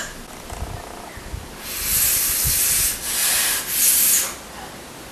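A person hissing out breath three times, one long hiss then two shorter ones, as she reacts to the burn of very spicy noodles.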